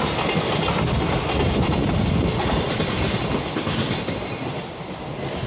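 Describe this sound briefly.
Freight train hauled by a JR Freight EF210 electric locomotive rolling past, with a train of container flat wagons: a steady rumble with the wheels clacking over the rail joints.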